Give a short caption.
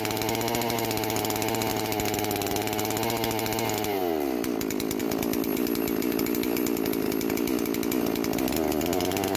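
Farmertec G444 chainsaw, a two-stroke Stihl MS 440 clone run as a bare powerhead without bar or chain, running on its first start.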